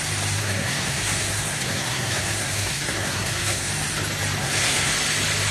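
Automatic cabinet-hinge assembly machine running: a steady mechanical hum with a low tone and a high hiss that pulse about once a second as the rotary table cycles. A louder hiss comes in about five seconds in.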